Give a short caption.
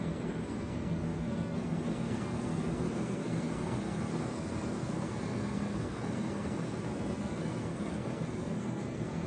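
Sheet cutting machine and its roller conveyor running: a steady mechanical noise with a low hum.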